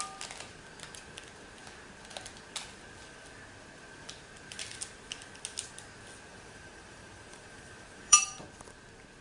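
Scissors snipping open a plastic jelly packet, with scattered short snips and crinkles of the packet. There is a ringing clink just after the start and a much louder one near the end.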